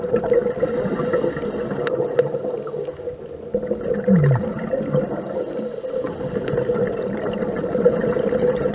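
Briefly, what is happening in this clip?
Scuba diver breathing through a regulator underwater.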